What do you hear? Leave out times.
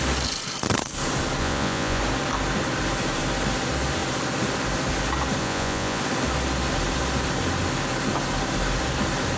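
Aluminum cutting saw's motor and blade running steadily with no cut in progress, a steady hum.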